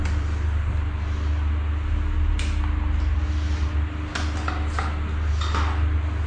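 A few sharp metallic clicks and clinks, some ringing briefly, as a caulking gun and aluminium trim strip are handled and set down on a tiled floor. Most come in a cluster about four and a half seconds in, over a steady low hum.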